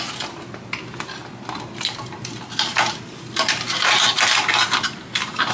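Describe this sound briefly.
Hard plastic body of a 1/24-scale RC crawler being fitted onto its chassis by hand.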